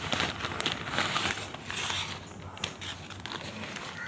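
Packaging crinkling and rustling as a headset is pulled out of its box by hand. It is busiest for the first two seconds or so, then dies down.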